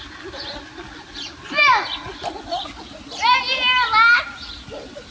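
Young children shrieking and squealing at play: a short falling squeal about one and a half seconds in, a longer held shriek in the middle, and more short cries near the end.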